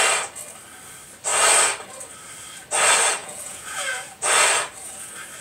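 A person inflating two clear Bobo balloons by mouth through a shared connector, breathing in a steady rhythm: a short, loud rush of breath about every one and a half seconds, five times, with quieter blowing between.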